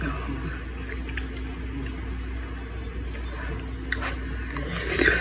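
A person eating ramen from a pot: faint chewing and wet mouth sounds with light clicks of a metal spoon against the pot, growing louder near the end.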